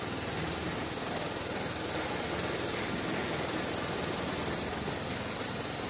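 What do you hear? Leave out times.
Miniature railway train running steadily, heard from the cab, a continuous rumble.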